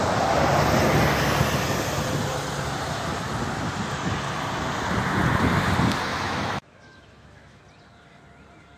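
Steady roar of road traffic and wind on a bridge, which cuts off suddenly about six and a half seconds in and gives way to a faint, quiet outdoor background.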